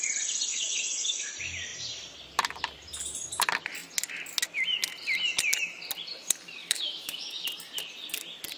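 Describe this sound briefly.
Small birds chirping and singing throughout.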